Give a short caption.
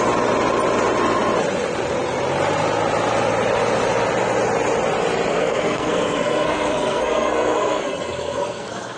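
Diesel engine of a JCB backhoe loader working soil, with a tractor's engine running alongside.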